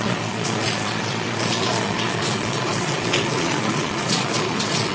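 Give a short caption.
Steady rush of flowing, splashing water over a constant low hum of pumping machinery.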